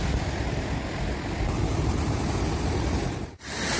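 A steady, low rush of ocean surf breaking on the beach. Near the end it cuts out briefly, and then the louder hiss of a small waterfall splashing onto sand begins.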